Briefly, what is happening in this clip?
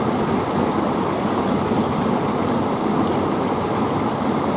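Flowing river water: a steady, even rush that does not change.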